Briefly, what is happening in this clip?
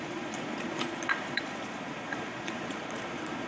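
Close-up chewing and soft, wet mouth sounds of someone eating rice with braised chicken, with frequent short sharp clicks scattered throughout as wooden chopsticks meet the ceramic bowl and the lips. A steady low hum sits underneath.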